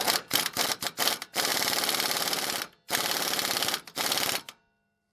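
Impact wrench hammering an old lug nut down a new wheel stud, drawing the stud into the hub. It runs in a few short bursts, then two longer runs of over a second each, and stops near the end.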